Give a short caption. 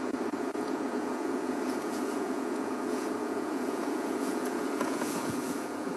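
Game-drive vehicle's steady low engine hum and buzz.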